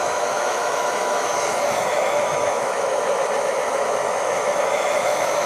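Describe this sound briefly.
Handheld hair dryer blowing steadily on low speed with no heat.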